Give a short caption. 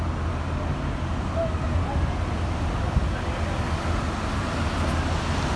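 Road traffic dominated by a steady low engine drone.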